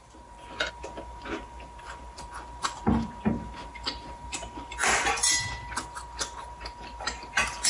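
Close-miked chewing of fried butterfly shrimp: soft wet mouth clicks and smacks, with a few louder knocks and one sharp loud click just past halfway. A faint steady high tone hums underneath.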